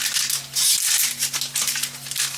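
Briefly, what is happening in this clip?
Foil wrapper of a Magic: The Gathering booster pack being torn open by hand, crinkling and tearing in several short bursts.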